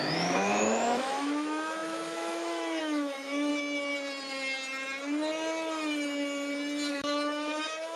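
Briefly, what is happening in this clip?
Table-mounted wood router starting up.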